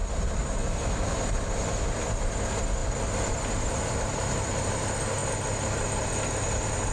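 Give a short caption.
Diesel work locomotive's engine running steadily as it moves slowly along the track coupled to a set of new R211 subway cars, with a low rumble from the engine and rolling stock and a thin steady high whine over it.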